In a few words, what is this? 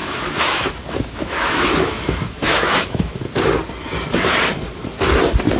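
rustling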